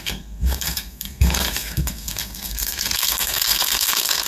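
Foil wrapper of a Pokémon booster pack crinkling as it is handled and torn open. A few light taps come first, then the crinkling grows denser and louder over the last couple of seconds.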